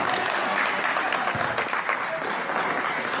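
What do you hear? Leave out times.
Basketball game in a gym: a ball bouncing repeatedly on the court, mixed with players' and spectators' shouts and chatter.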